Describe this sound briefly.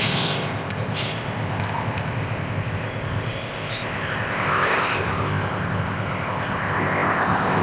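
Steady street traffic noise with a low engine rumble.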